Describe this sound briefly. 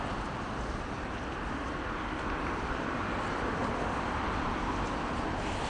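Steady city street traffic noise.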